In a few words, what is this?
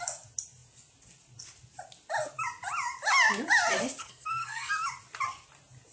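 puppy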